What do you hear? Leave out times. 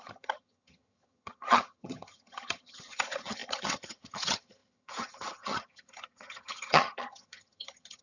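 Trading card packaging being torn open and crumpled by hand, with cards being handled.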